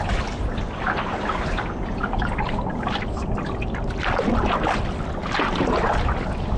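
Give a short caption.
Water sloshing and dripping against the nose of a stand-up paddleboard as it is paddled along, with irregular sharp splashes.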